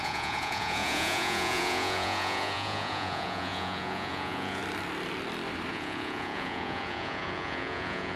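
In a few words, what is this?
race car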